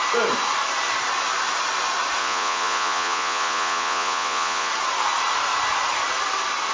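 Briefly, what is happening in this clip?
Handheld hair dryer blowing steadily.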